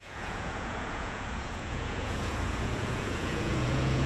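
Street traffic: a car driving past close by, then a city bus's engine running as it passes near, with the low engine hum growing louder toward the end.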